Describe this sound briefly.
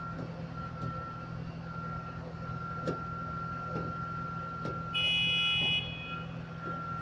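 Heavy diesel engine of construction machinery running steadily, with a constant high whine over it. A few light knocks come late.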